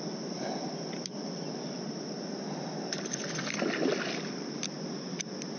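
Sharp clicks and a short rattling spell from a baitcasting rod and reel being handled, about a second in, midway and near the end, over a steady high-pitched buzz of insects and a low rush of water against the kayak.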